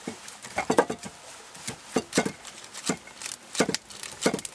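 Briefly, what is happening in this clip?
Hands patting and pressing pizza dough flat on a stone slab.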